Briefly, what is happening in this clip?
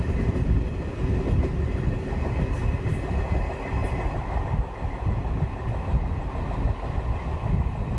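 MLW-built CP 1557 diesel locomotive, its turbocharged Alco 251 engine running steadily as it hauls the train, heard from a coach window together with a heavy rumble of the moving train and the clickety-clack of wheels over the rail joints.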